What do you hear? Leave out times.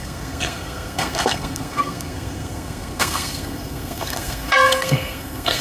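A rack of raw pork ribs handled and pressed down in a metal frying pan: soft knocks and handling noises.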